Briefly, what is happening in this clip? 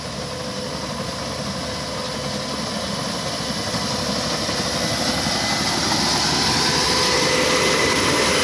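Engine of a small crawler tractor running steadily while it tills a flooded, muddy paddy field.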